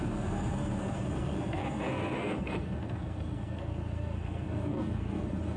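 Vehicle engine and road noise heard from inside the cabin while driving, a steady low hum, with a brief higher rasp about one and a half seconds in.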